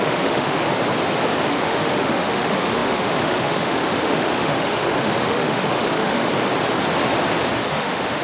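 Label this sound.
stream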